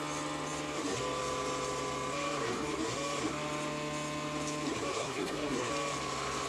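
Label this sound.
3D printer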